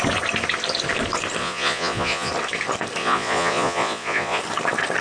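Boneless chicken pieces sizzling in hot oil in a karahi, just dropped in to deep-fry: a steady, dense crackle of many small pops.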